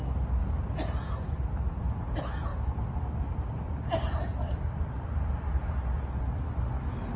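A person coughing three short times over a steady low rumble.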